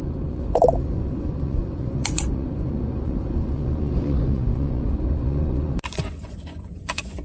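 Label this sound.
car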